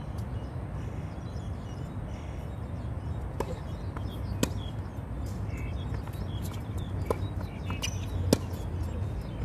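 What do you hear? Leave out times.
Tennis balls struck by rackets and bouncing on a hard court during a rally.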